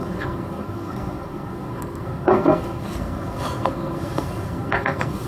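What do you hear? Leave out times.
Glass bowls and dishes knocked and set down on a table.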